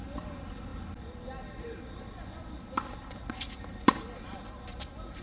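Tennis ball on a hard court between points: a handful of sharp, irregular pops of the ball bouncing and being knocked about, the loudest about three and a half seconds in.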